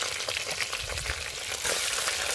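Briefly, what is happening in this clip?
Lobster frying in hot oil in a pot.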